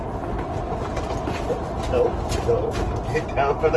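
A steady low rumble, with a few short faint voice sounds in the middle and a woman speaking briefly near the end.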